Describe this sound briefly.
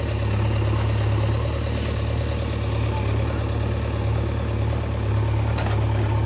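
Diesel engines of a JCB 3DX backhoe loader and a Mahindra tractor running steadily at low revs, a deep continuous drone with slight swells in loudness.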